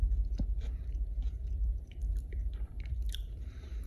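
A person chewing a mouthful of vegetarian chili with still-crunchy celery in it, making soft, irregular clicks and crunches, over a steady low hum.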